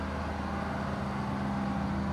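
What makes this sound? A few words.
truck engine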